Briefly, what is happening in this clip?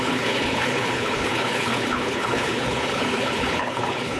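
Cooked chicken and vegetables sizzling in a non-stick frying pan while being reheated and stirred with a spatula.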